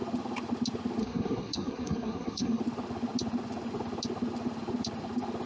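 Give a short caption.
Small motorbike engine running.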